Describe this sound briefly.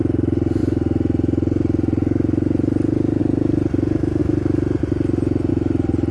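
Honda dual-sport motorcycle engine running under way on a rough trail, pulling steadily.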